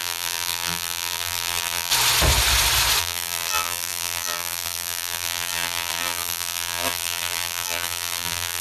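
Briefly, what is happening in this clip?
Sliced potatoes sizzling steadily in hot oil in a heavy black pot. A metal slotted spoon clinks sharply against the pot a few times as the slices are stirred and turned.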